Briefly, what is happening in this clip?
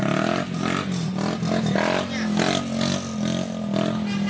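Small motorcycle engine revving, its pitch rising and falling over and over, with scattered clicks and clatter.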